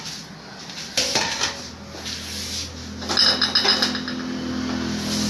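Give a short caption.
Steel spoons and utensils clinking and rattling against metal. There are a few light clicks.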